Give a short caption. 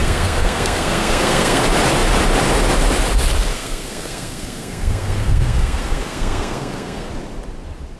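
Ocean surf.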